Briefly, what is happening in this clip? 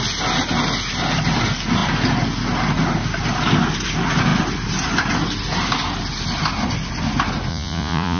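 Claas 55 small square baler at work behind a tractor: tractor engine running and the baler's pickup and plunger mechanism clattering steadily, with regular knocks as it packs straw.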